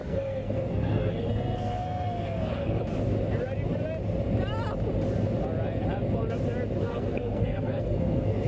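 Small jump plane's engine and propeller droning steadily, heard inside the cabin, with people's voices over it.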